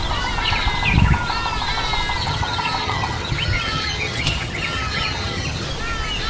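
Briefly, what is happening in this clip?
Wild birds chirping and calling, many short repeated notes overlapping.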